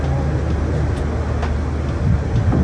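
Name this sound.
ambient hum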